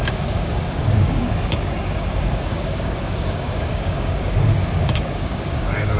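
Steady low rumble and hiss inside a car driving slowly through rain on a wet, flooded street, with a few sharp ticks scattered through it.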